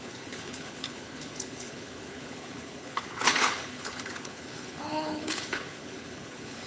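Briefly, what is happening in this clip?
Steady roar of a glassblowing glory hole (reheating furnace) as the piece is turned inside it, with a few sharp clicks.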